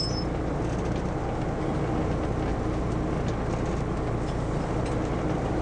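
Steady low engine rumble and hull noise of a survey boat, heard on board, with a brief high beep right at the start.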